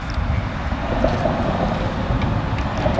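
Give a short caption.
Hands working the furnace igniter's wiring.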